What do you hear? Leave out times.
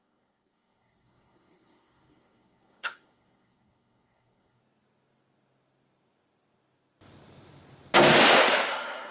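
Clicks and knocks of a Remington 700 bolt-action rifle in .308 being loaded and handled.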